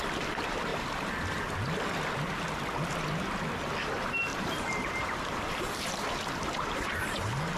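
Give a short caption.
Shallow river running over a stony bed: a steady rushing and rippling of water, with a few brief louder moments.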